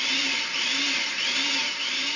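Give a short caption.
Small countertop food processor running, blending flour and salt.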